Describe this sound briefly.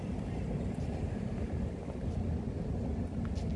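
Wind buffeting the microphone, an uneven low rumble throughout, with a few faint ticks over the outdoor street ambience.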